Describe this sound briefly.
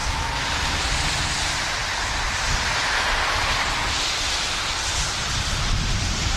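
Road traffic.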